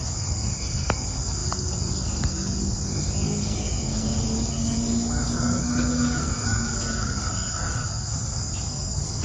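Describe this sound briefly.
Steady high-pitched chorus of insects.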